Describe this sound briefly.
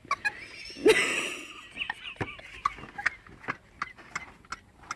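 A woman laughing hard, mostly with her breath: short squeaky snickers and wheezing gasps.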